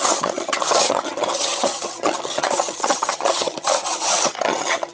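Cardboard box and plastic packaging being handled and slid apart: continuous irregular rubbing and scraping with many small clicks.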